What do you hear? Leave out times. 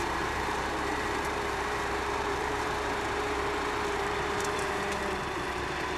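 Ponsse Buffalo Alpine forwarder's diesel engine running steadily under load as the machine, loaded with logs and fitted with bogie tracks, drives along a steep slope. A few sharp clicks come along the way.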